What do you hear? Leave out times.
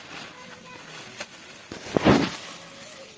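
Thin plastic carry bags crinkling and rustling as they are pulled open and unwrapped by hand.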